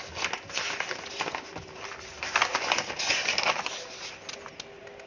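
Printed paper sheets rustling and crinkling as they are handled and leafed through, in two bouts, the second and louder about two and a half seconds in.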